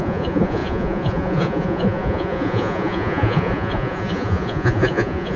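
Steady road and engine rumble inside a moving car's cabin, with a few faint clicks.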